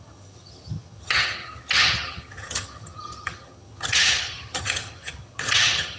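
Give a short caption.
Kitchen knife cutting through broccoli stems and knocking on a wooden cutting board.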